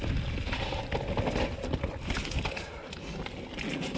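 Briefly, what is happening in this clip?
2020 Norco Sight full-suspension mountain bike riding down a dirt forest trail: tyres rolling over dirt and roots, with the bike knocking and rattling over bumps and wind buffeting the microphone.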